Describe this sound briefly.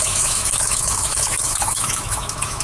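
Meat and onions sizzling in a hot pot.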